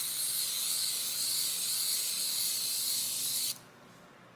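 Aerosol can of nitro creamer spraying foam into a glass: a steady hiss that cuts off suddenly a little over three and a half seconds in.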